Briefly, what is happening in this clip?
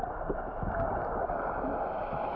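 Underwater sound of a swimming pool, as a submerged camera picks it up: a dense gurgling churn of water and bubbles from swimmers kicking and grappling.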